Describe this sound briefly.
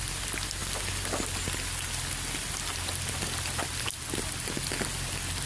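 Steady rain falling.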